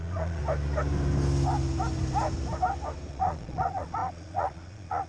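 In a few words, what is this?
sled dog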